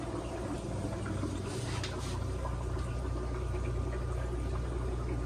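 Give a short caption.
Aquarium water bubbling and trickling from the tanks' filtration over a steady low hum.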